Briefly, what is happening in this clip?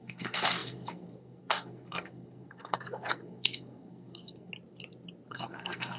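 Soft, scattered rustling of a McDonald's paper fry carton being handled.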